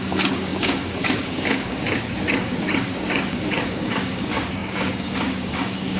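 MSseries12 envelope inserting machine with feeder-folder running: its mechanism clacks in an even rhythm, a little over two strokes a second, over a steady motor hum and hiss. The clacks grow fainter in the later part.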